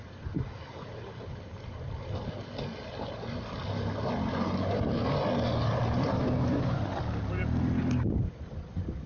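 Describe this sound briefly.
Four-wheel-drive engines revving and labouring as the vehicles crawl through deep mud and standing water, the engine note rising and falling with the throttle.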